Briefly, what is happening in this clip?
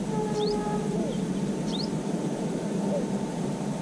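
Open-air ambience with a steady background hiss and birds calling.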